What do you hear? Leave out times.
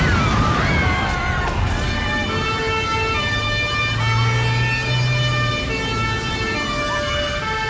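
Emergency vehicle sirens.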